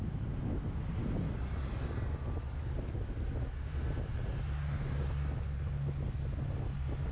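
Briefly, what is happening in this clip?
Heavy wind rush on the camera microphone of a kick scooter running fast downhill, mixed with the engines of motorcycles riding just ahead.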